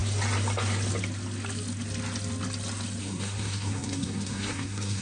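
Kitchen tap running into a stainless-steel mesh colander of green soybean pods while hands rub and stir the pods under the stream, with a few light clicks and rustles from the pods.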